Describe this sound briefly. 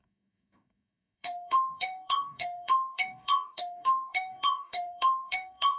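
A few sharp clicks.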